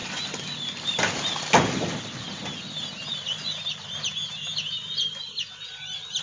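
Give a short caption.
A large flock of young poultry chicks peeping continuously, a dense high-pitched chirping.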